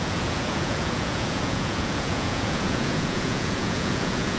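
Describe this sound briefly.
Steady rushing of whitewater pouring over a river waterfall and through rapids.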